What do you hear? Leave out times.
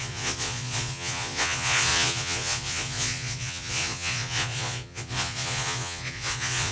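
Toy packaging being crinkled and torn open by hand.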